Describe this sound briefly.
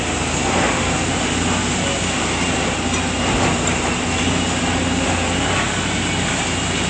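Tracked demolition excavator running steadily, its diesel engine and hydraulics droning with a constant high whine, with a few sharp clanks and knocks along the way.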